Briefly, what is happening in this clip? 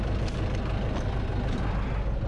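An engine running steadily, with a few short clicks over it.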